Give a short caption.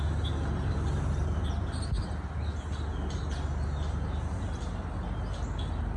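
Old truck's engine running as it pulls a utility trailer away, its low hum easing slowly as it recedes.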